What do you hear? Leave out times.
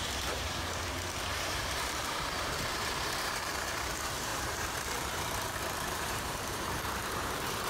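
TOMIX N gauge model trains (a 185 series and a 251 series) running on track: a faint, steady whir of their small motors and the rolling of their wheels on the rails.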